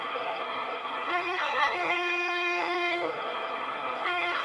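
Model Class 41 Warship locomotive's ESU LokSound V5 sound decoder playing an alternative two-tone horn over the diesel engine idling. The horn sounds twice, each blast a short higher note dropping to a longer, lower one.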